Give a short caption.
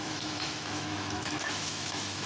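Eggs sizzling in hot oil in a nonstick wok while a spatula scrapes and taps against the pan over and over, chopping and stirring them into scrambled pieces.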